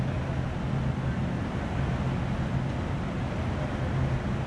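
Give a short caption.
Steady, loud roar of a glassworks floor, the furnaces and large pedestal fans running, over a constant low hum.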